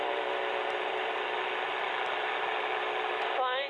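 Revo ultralight trike's engine and pusher propeller droning steadily in cruise flight, a constant hum under a rush of wind noise.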